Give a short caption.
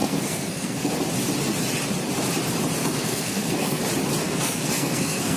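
Freight wagons of a goods train rolling past at close range: a steady clatter of wheels over rail joints.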